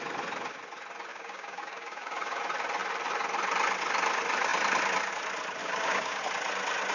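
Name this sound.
bus engine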